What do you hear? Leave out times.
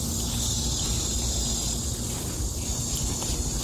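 Steady, high-pitched chorus of evening insects such as crickets, with a low rumble of handling and walking underneath.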